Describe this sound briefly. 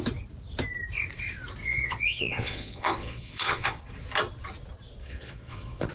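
A hand wrench working the front-axle pinch bolts on a Harley-Davidson Road King's fork leg: scattered sharp metallic clicks and clinks as the bolts are cracked loose.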